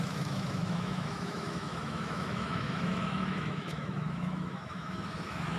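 Small motorcycle engine running steadily under way, with a constant rush of wind and road noise.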